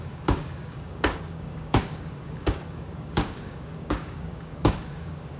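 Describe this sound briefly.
Boxing gloves punching down into a heavy bag lying on the floor.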